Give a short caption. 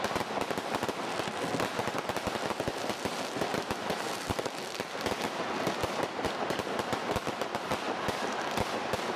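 Aerial fireworks going off in quick succession: a dense, unbroken rattle of sharp cracks and pops with no pause.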